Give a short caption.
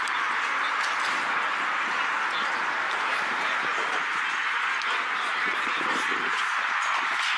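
Steady outdoor background noise with distant, indistinct voices of players and people around a football field.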